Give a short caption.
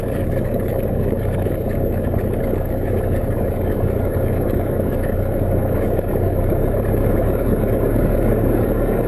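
Cessna 172's piston engine and propeller running steadily at low taxi power, heard from inside the cockpit.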